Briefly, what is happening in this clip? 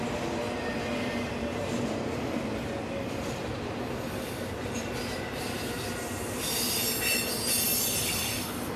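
Freight train of loaded intermodal container well cars rolling past, a steady rumble and clatter of steel wheels on rail with a faint squeal.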